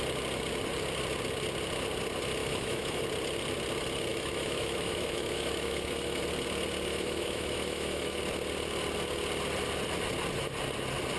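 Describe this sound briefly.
Mini sprint kart engine running continuously, heard close up from the cockpit.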